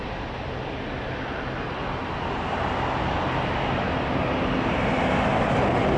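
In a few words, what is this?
jet engine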